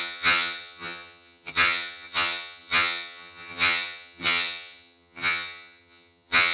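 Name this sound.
flooring nailer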